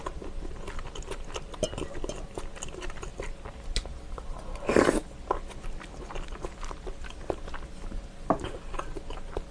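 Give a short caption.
Close-miked eating sounds: wet chewing of smoked egg and tteokbokki in spicy sauce.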